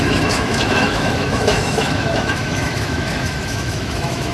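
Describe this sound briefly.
A steady rattling rumble of wheels rolling over a hard floor, with a few sharp clicks.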